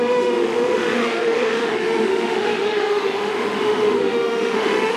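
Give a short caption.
Several 600cc micro sprint cars racing, their 600cc motorcycle engines running at high revs. The pitch wavers up and down continuously as the cars lift, accelerate and pass through the turns.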